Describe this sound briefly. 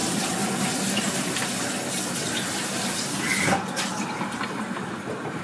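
Thick cake batter pouring in a steady stream from a large stainless-steel bowl into a parchment-lined sheet pan: a soft, even hiss of flowing liquid that slowly fades.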